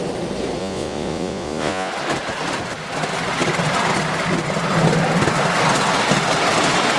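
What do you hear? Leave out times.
Ride-on miniature railway train running, heard from on board: a continuous rattle of wheels on the track, with rapid clicks over the rail joints and a steady rush of noise behind them.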